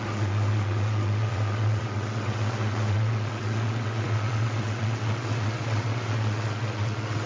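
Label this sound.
boat engine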